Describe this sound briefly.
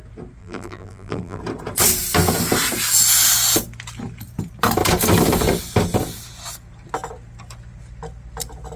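Small metal clicks and knocks of brass air-line fittings and valves being handled and screwed together on an air-bag suspension line, over a steady low hum.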